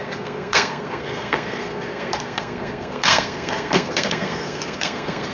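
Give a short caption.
Plastic snap clips of a Dell Vostro 1520 laptop's screen bezel clicking loose one after another as the bezel is prised off by hand: a dozen or so scattered sharp clicks over a faint steady hum.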